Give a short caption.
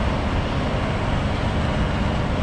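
DAF XF 530 truck, with its PACCAR MX-13 straight-six diesel, running steadily with road noise while driving. The drone is heard from inside the cab.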